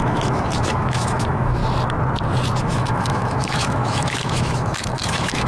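A scraper scraping wet sticker residue off a car's side window glass: a steady rasp with scattered sharp clicks.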